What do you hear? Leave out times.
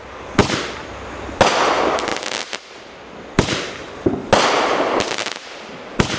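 Marine military Roman candle firing.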